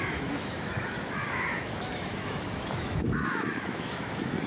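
Crows cawing in the trees, three short falling caws about a second and a half apart, over a steady low outdoor rumble.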